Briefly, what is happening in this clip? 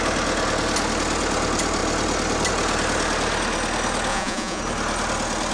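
Tracked vehicle's engine running steadily at idle, loud and close. A few sharp taps sound over it, from a hammer on the snow-caked track.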